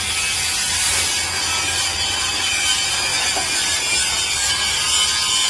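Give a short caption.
Steady, dense mechanical rattling without letup, over a low hum.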